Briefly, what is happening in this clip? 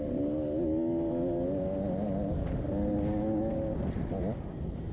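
KTM motocross bike's engine, heard from the rider's seat, revving up and dropping back again and again with throttle and gear changes.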